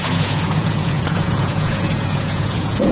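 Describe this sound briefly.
Hot-forging line machinery running with a steady low hum.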